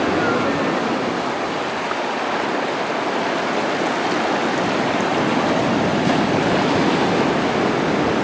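Small waves breaking offshore and surf washing up over a sandy beach, a steady rushing hiss.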